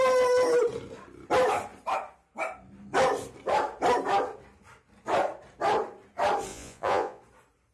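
Rottweiler barking hard at close range, about a dozen barks: a drawn-out pitched bark at the start, a run of short sharp barks, and another long drawn-out bark near the end.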